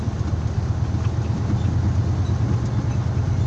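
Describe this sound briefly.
Truck engine running steadily under way with road noise, heard from inside the cab as a steady low drone.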